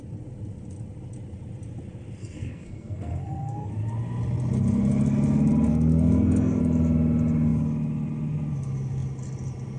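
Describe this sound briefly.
A car driving, with steady engine and tyre rumble.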